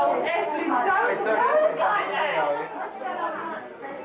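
Several people talking at once, overlapping and indistinct.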